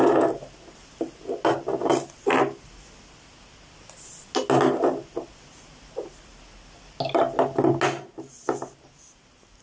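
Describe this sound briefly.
A glass perfume bottle and its cap being handled on a countertop: irregular clusters of short knocks, clinks and scrapes with quiet gaps between.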